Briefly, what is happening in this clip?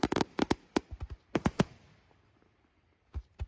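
Aerial firework shells bursting in a dense, rapid volley of bangs.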